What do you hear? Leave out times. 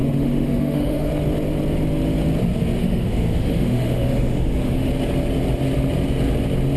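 Car engine at full race pace, heard from inside the cabin: it revs up through a run of upshifts onto a long straight at high speed.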